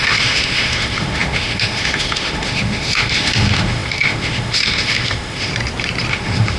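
Hard plastic parts of a Transformers action figure and its DX9 add-on upgrade pieces being handled and pressed together at the leg: irregular small clicks and taps.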